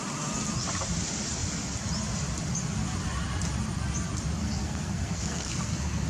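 A long-tailed macaque swimming in a muddy pool, with gentle water sloshing. A few splashes come about five and a half seconds in as it stands up in the water. A steady low rumble runs underneath.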